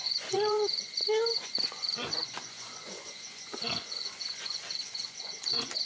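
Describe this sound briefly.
Crickets chirping steadily and rapidly in the background.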